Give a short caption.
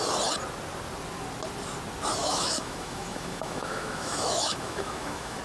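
Mora knife blade drawn across a wet 3000-grit waterstone.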